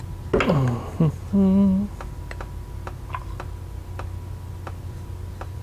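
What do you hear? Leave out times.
Light clicks and knocks of small plastic and metal parts handled on a workbench while an HVLP spray gun's cup is filled from a graduated cylinder.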